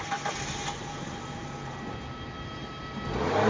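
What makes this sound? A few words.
vehicle engine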